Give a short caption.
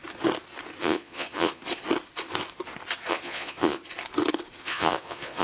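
Hard ice being bitten and chewed, close to the microphone: a fast, continuous run of sharp cracks and crunches as the chunks break between the teeth.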